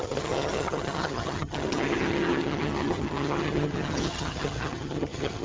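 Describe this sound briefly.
Crawling through a low, rubble-strewn tunnel entrance: loose gravel and stones scraping and crunching, with rubbing and knocks close to the microphone that make a steady rumble.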